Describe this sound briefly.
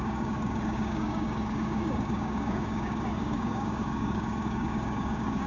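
Engine of a small crane truck idling steadily with a constant low hum, running to power the truck-mounted boom crane.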